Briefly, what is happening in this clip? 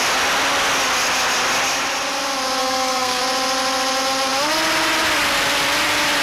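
Onboard-camera audio of a 6-inch FPV quadcopter in flight: its brushless motors and props make a loud, steady buzzing whine over heavy wind hiss, the motor pitch rising and falling with throttle. The first part is EMAX Eco 2306 1900kv motors.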